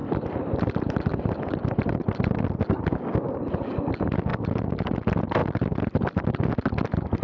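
Wind buffeting an action camera's microphone on a moving bicycle, with a constant irregular rattle and knocking as the cyclocross bike rides over rough pavement and grass.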